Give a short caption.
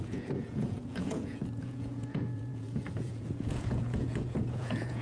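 Wooden seat supports of a Berthon collapsible boat being handled and fitted against its wooden frame: several sharp wooden knocks at irregular intervals, with rubbing and scraping between them. A steady low hum runs underneath.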